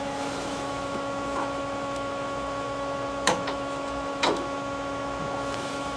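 Steady electrical hum of a powered-up Haas VF-2SS CNC machining center. Two short clicks come about a second apart midway through as the machine's door is cycled.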